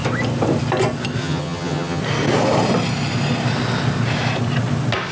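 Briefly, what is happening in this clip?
Spoons clinking and scraping against a saucepan as caramel topping is stirred and spooned out.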